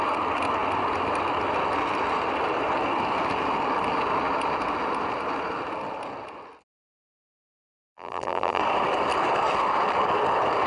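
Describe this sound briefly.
Steady rolling rattle of a model train's coach wheels running on the track, heard from a camera riding aboard the coach.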